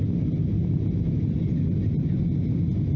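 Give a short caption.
Steady low rushing drone of jet engines and airflow heard inside an airliner's cabin in flight, unchanging throughout.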